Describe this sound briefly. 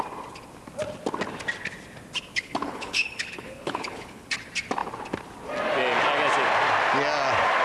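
Tennis rally: sharp racket strikes and ball bounces at irregular intervals.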